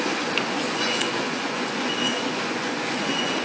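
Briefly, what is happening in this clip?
Steady machinery noise, with a few sharp metal clicks and clinks as steel parts are handled and fitted on the input shaft of a gate valve.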